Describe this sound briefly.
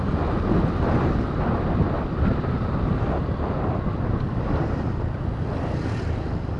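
Wind rushing over an action camera's microphone on a moving vehicle, mixed with engine and road noise.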